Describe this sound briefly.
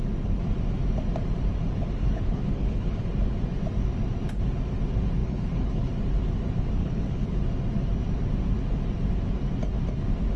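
Steady drone of running machinery with a few faint steady tones in it, unchanging throughout.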